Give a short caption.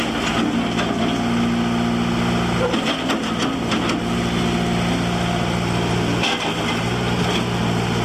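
John Deere 310D backhoe loader's four-cylinder diesel engine running steadily, its pitch sagging briefly a few times as it takes load while the loader arms lift and the machine drives.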